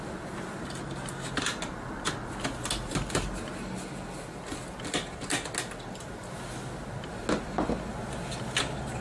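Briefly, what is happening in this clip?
Irregular small clicks and light taps of fingers working a speaker cable out of its clips and routing channel inside an opened Dell Inspiron 6400 laptop.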